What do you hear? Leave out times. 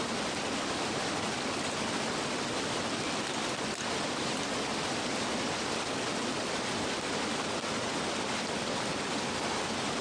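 A steady rushing noise, even and unbroken.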